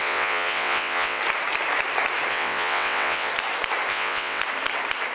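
Audience clapping, a steady even applause from a small crowd in a room.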